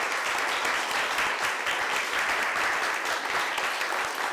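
Audience applauding: many hands clapping in a dense, loud, steady patter.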